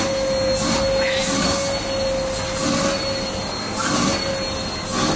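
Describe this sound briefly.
Vacuum cleaner running with a steady motor whine.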